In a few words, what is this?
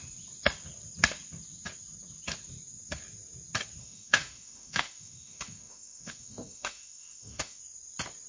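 hoe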